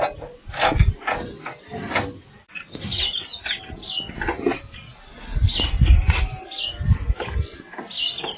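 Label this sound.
bird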